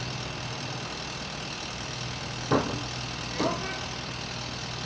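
A vehicle engine idling steadily with a low hum. Two brief sharp knocks come about a second apart near the middle.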